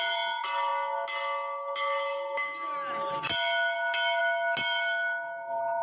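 Hanging brass temple bell rung by hand, its clapper struck against the rim about eight times at a steady pace, a little more than one stroke a second. After the last stroke it keeps ringing and slowly fades.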